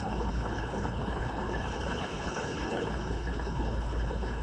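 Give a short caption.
Muffled underwater noise with a steady low drone, as picked up by a dive camera in its housing.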